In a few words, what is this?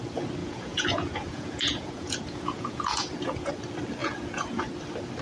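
chewing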